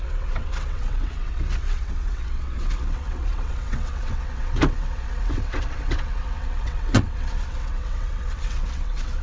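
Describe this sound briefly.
A diesel engine idling steadily, a low, even drone, from the Bobcat S590 skid steer that is already running while the excavator waits to be cold-started. A few sharp clicks and knocks from inside the cab cut across it.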